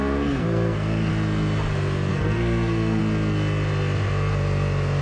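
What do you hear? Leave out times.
1999 Suzuki SV650S's V-twin through an Akrapovic full exhaust, pulling hard through the gears.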